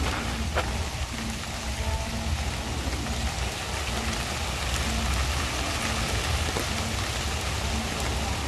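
Steady outdoor background hiss with a low rumble and a few faint clicks.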